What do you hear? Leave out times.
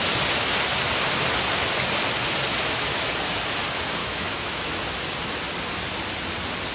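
Waterfall pouring down a rock face, heard close up: a steady hissing rush of falling water.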